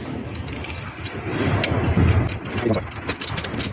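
Quick, irregular metallic clicking and rattling as the three 10 mm bolts holding the body of a solar submersible pump are undone, with handling knocks on the stainless pump casing.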